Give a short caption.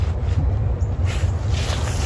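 Rope and climbing hardware handled against a tree trunk.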